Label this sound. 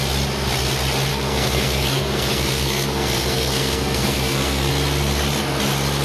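tractor engine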